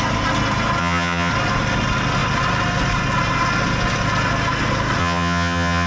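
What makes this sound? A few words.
electric winch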